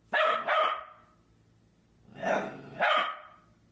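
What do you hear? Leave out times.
A 4-month-old Catahoula Leopard Dog puppy barking at her own reflection in a mirror.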